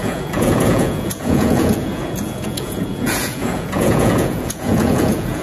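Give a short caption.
Automatic wire cutting and terminal crimping machine running through its cycle.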